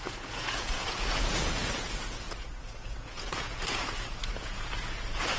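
Large squash leaves and vines rustling as they are handled, with several sharp snaps as squash vine tips are cut off with a small knife, over a low wind rumble.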